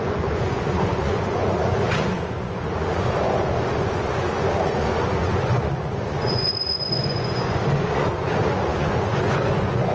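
Autorack freight cars rolling past at close range: the steady rumble of steel wheels on the rails, with a brief high wheel squeal about six and a half seconds in.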